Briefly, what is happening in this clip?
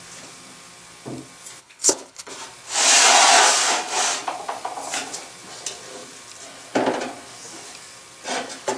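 Handling noise as a motor-mounting setup is taken apart: scattered knocks and clicks of a 3/8-inch 4140 steel plate and tools on a plywood board.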